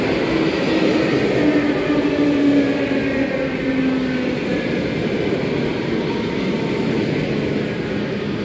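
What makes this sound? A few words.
electric train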